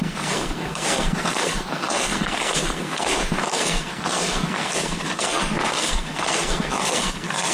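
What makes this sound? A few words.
footsteps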